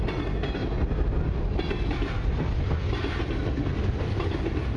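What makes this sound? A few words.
freight train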